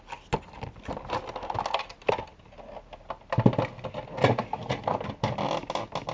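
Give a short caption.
Small plastic toys and playset pieces being handled: irregular clicks, taps and knocks, with some soft rustling between.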